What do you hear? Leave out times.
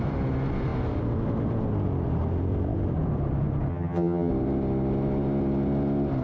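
Motorcycle engine running under way on a gravel road.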